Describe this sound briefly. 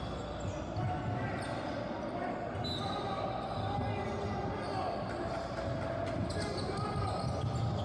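A basketball bouncing on a hardwood gym floor during play, with a steady background of players' and spectators' voices echoing in a large gym.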